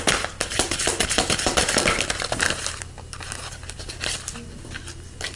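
Tarot cards being shuffled by hand: a quick run of card flicks and slaps for about three seconds, then it stops.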